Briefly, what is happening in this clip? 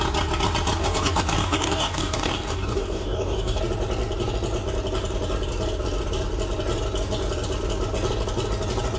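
An engine running steadily at an even speed, with a strong low rumble.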